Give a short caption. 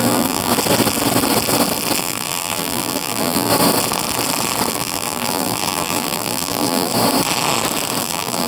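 TIG welding arc on brass, a steady hiss with a low hum underneath.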